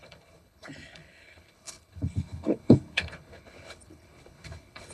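A few soft knocks and clinks of a mug being handled, with faint taps about a second in and a cluster of sharper knocks about two to three seconds in.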